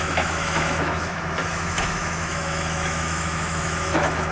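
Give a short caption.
CAT hydraulic excavator's diesel engine running steadily while its demolition jaw breaks up a building, with crashes and crunches of falling debris and metal sheeting.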